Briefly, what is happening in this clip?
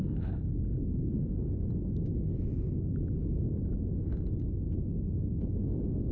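Wind buffeting the microphone: a loud, steady low rumble with a few faint clicks.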